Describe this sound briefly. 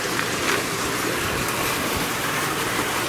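Steady murmur of a small stream's flowing water.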